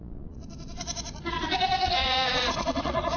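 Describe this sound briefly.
Three animals in turn: deer giving high, quavering bleating calls.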